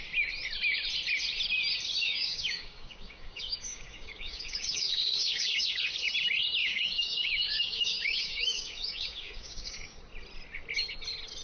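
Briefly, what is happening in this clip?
A dense chorus of many small birds chirping and twittering without pause.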